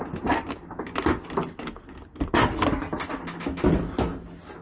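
Stainless steel outer door panel of a Bosch dishwasher being pulled off, its clips letting go with a series of sharp knocks and clacks and metal rattling. The sharpest knocks come about a second in and near the middle, with a further cluster near the end.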